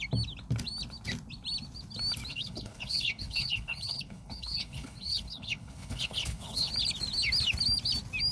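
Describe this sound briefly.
A brood of baby chicks peeping without a break: many short, high chirps that fall in pitch and overlap one another.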